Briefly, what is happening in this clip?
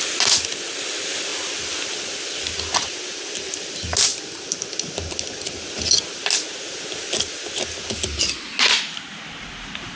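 Small metal hand tools clicking and clinking against a model engine and the workbench, as an Allen key works the clamp screws and tools are picked up and set down.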